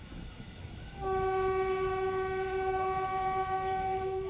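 Passenger train's locomotive horn sounding one long, steady blast that starts about a second in and lasts about three and a half seconds, over the low running rumble of the coaches on the track.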